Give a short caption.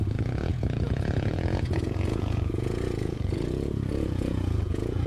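Enduro dirt bike engine running.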